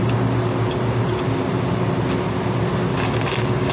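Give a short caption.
A steady low hum runs under everything.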